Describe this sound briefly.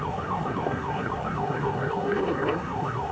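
Police car siren in yelp mode.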